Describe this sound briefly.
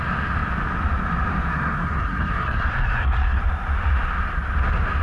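Airflow buffeting the microphone during paraglider flight.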